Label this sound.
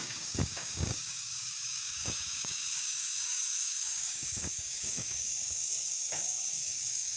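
pressure cooker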